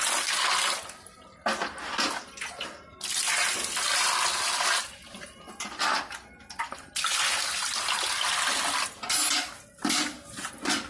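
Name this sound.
pouring water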